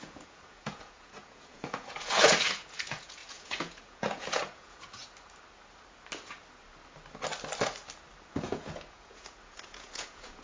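Paper and cardboard rustling in irregular bursts as a warranty card, leaflets and a reel box are handled, the loudest about two seconds in, with a small plastic bag handled near the end.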